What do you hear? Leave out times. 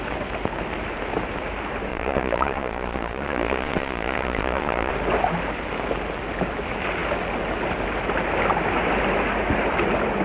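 River water rushing and splashing around the men held underwater in a Dayak trial by water.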